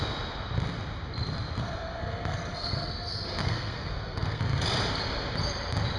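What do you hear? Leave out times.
Basketballs bouncing and thudding on a hardwood gym floor, with short high sneaker squeaks scattered throughout.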